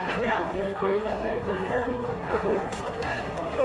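Steady murmur of many diners talking at once in a large dining hall, with no single voice standing out.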